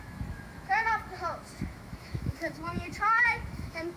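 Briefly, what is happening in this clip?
A child's high-pitched voice in short bursts of shouts and exclamations throughout.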